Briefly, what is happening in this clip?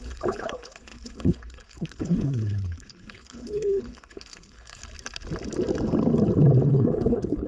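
Underwater sound of a diver among reef rocks: gurgling air bubbles.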